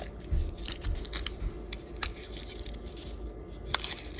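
Jewelry and its packaging being handled: scattered small clicks and light rustling, with a handful of sharper clicks.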